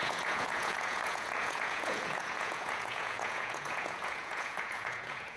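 A roomful of council members applauding, many hands clapping at once. The clapping thins and dies away near the end.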